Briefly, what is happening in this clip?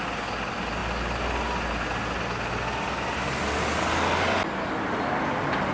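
Road traffic: motor vehicles driving past, with an engine's low hum under the tyre and road noise.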